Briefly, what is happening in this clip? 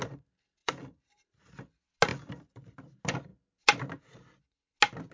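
Objects dropped on a floor one after another, each landing as a sharp impact with a short clatter.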